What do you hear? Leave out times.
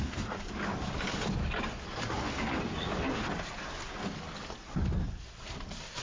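Uneven footsteps and rustling through brush and forest-floor litter by someone carrying a canoe overhead on a portage trail.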